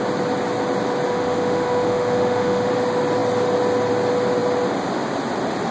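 Steady indoor room tone: an even hiss with a low electrical-sounding hum and a steady mid-pitched tone that stops about five seconds in.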